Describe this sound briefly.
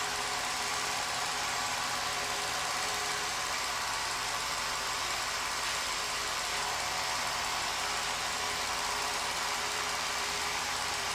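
Home-movie film projector running steadily, a constant mechanical running sound with hiss and no change in level.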